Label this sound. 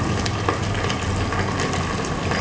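frying onions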